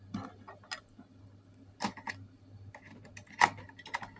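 AA batteries being pushed into a plastic toy's battery compartment: a scatter of small clicks and knocks of the cells against the hard plastic, the loudest ones near the end.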